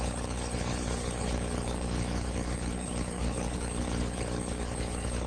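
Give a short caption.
A steady buzzing hum with a low drone and many even overtones, unchanging in pitch and level.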